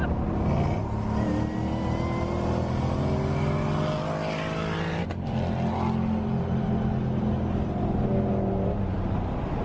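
Car engine heard from inside the cabin while accelerating on the freeway. Its pitch climbs for a few seconds, breaks off sharply about five seconds in, then holds steady.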